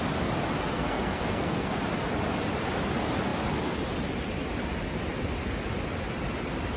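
A steady, loud rushing noise, even and without any rhythm or tone.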